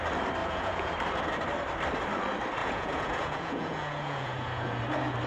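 Toyota Corolla AE86 rally car's twin-cam four-cylinder engine running hard, heard from inside the stripped cabin along with rattling road and tyre noise. The engine note drops over the last couple of seconds as the car slows.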